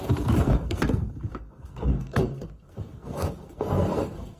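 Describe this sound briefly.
A plastic laundry basket being handled at close range: irregular knocks and thuds of the basket.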